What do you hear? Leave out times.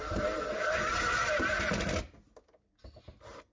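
Cordless drill driving the mounting-ring screws of a garbage-disposal sink flange snug, in short bursts.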